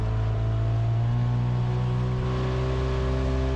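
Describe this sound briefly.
A 9.9 hp outboard motor pushing a small boat away upstream.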